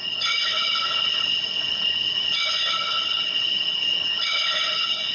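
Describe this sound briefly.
Altar bell rung at the elevation of the chalice after the consecration.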